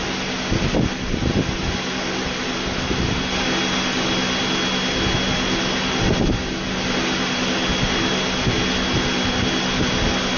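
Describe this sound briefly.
Steady running hum and airy rush of a cone calorimeter's exhaust and gas-analysis equipment, with a few short low thumps scattered through it.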